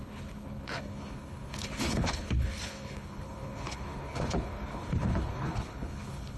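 Radio-controlled model fireboat's electric drive whining faintly, with three short whirring bursts as its motors are run up and eased off while it is steered alongside the fenders, the loudest about two seconds in.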